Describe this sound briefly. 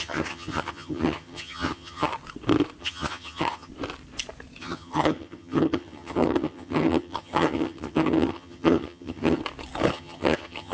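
Ice crunching between teeth.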